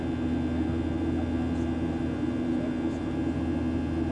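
Jet engines of a Southwest Airlines Boeing 737 heard inside the passenger cabin during the climb after takeoff: a steady drone with a strong low hum, unchanging in level.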